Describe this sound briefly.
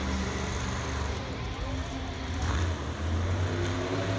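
Monster truck's supercharged V8 revving hard and running under heavy throttle, its pitch climbing and falling again and again, with two short easings of the throttle along the way.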